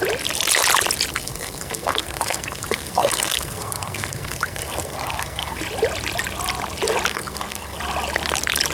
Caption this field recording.
Vaguelettes dans un tapis de roseaux brisés. Enregistreur Teac Tascam DAP1 extrait d'un CDR consacré aux vagues du lac du Bourget, Allures de vagues.